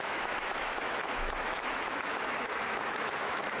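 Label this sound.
applause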